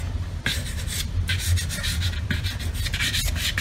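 Chalk pastel scratching across drawing paper in a run of short, irregular side-to-side strokes, laying in the water highlights.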